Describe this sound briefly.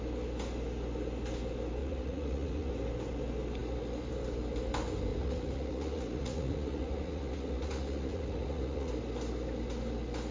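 Aquarium equipment running: a steady low hum with bubbling water from the air line, and scattered small pops or clicks.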